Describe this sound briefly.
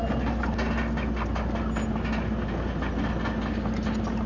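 Komatsu D31PX bulldozer working, its diesel engine running steadily under a constant clatter of the steel tracks.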